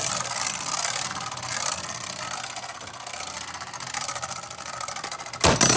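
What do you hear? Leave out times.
A Beyblade spinning top whirring and scraping as it spins across the floor of a plastic Beystadium.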